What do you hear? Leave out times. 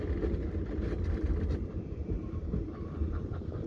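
Fichtelbergbahn narrow-gauge steam train rolling along, heard from beside a carriage: a steady low rumble of wheels on the rails.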